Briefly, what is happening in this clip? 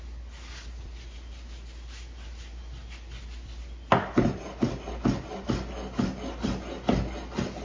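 Hands rolling soft ricotta gnocchi dough into a rope on a floured wooden cutting board, a faint rubbing.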